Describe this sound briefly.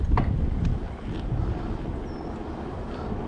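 Low rumble of wind on the microphone and of the ENGWE L20's 20×4-inch knobby fat tyres rolling on asphalt as the e-bike pulls away under pedal power.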